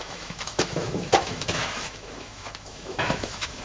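A few faint, irregularly spaced footsteps and light taps on a hard floor, with a brief soft rustle.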